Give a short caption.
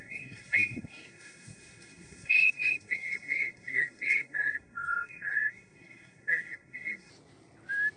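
A woman whistling a tune through pursed lips: short notes stepping up and down in pitch, with a few longer held notes, in phrases separated by brief pauses.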